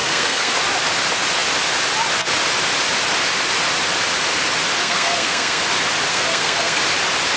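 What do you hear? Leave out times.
Wide, multi-tiered waterfall pouring over stepped rock terraces: a loud, steady rush of falling water.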